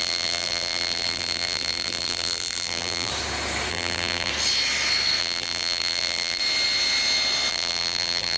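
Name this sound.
table saw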